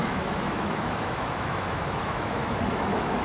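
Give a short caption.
Outdoor background noise: a steady hiss with a thin, steady high tone and a few faint high chirps and clicks.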